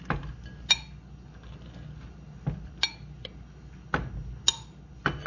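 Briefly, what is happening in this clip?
Metal spoon clinking and scraping against a glass mixing bowl as shredded cheddar is spooned out.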